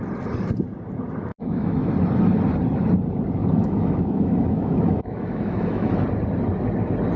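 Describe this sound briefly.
A car driving along a country road, with steady engine and tyre rumble heard from inside the cabin.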